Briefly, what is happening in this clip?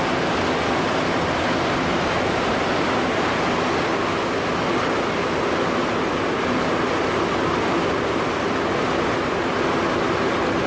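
Montréal Métro rubber-tyred train running through a tunnel, heard from inside the car.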